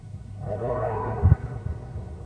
Soundscapes > Urban
Distant Train
A train bellowing in the distance. Some natural sounds can be heard as well. Recorded in southern Ohio.